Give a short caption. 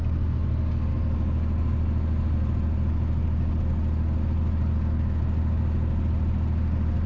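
Tractor engine running steadily under load while pulling a bush hog rotary mower through tall weeds.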